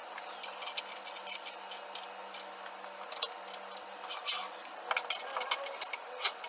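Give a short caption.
Scattered small metallic clicks and taps from a screwdriver tightening the clamp screws against the pantograph's metal guide tubes and from the metal parts being handled.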